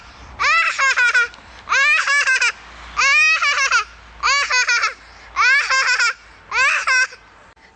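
A toddler laughing hard: high-pitched laughter in short bursts, each a quick run of ha-ha pulses, about one burst a second, eight or so in a row.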